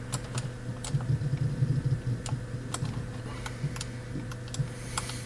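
Scattered, irregular clicks of a computer mouse and keyboard being worked, over a faint steady hum.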